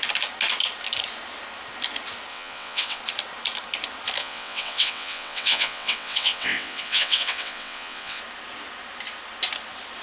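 Typing on a computer keyboard: irregular runs of key taps, then a single click near the end, over a steady background hiss.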